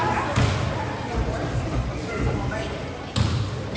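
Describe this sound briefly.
Basketball bounced on a hardwood gym floor: single echoing thumps, a few spaced out early.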